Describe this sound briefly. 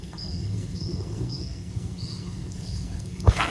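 A long wooden oar dipping and splashing in canal water as a small wooden boat is rowed.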